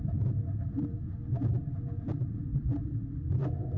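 Wind rumbling over a helmet camera's microphone aboard a sailing dinghy under way, with irregular sharp knocks, roughly one or two a second.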